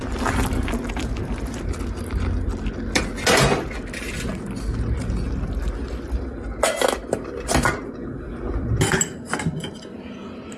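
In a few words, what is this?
pot lid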